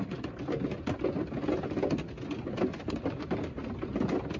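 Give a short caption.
Rain falling steadily on the roof and windscreen of a parked Mercedes, heard from inside the closed cabin as a dense, even stream of small drop hits.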